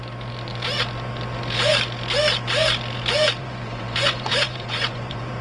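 Elevon servos on a BlitzRCworks F-16 RC jet whirring as the transmitter sticks are moved at high rates: about a dozen short gear whirs, each rising and falling in pitch, some in quick pairs, as the servos drive the elevons up, down and around.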